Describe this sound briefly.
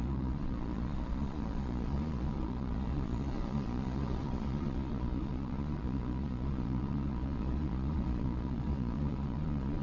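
Car cabin noise at motorway cruising speed: a steady low rumble of tyres, engine and road, with a thin steady tone running under it.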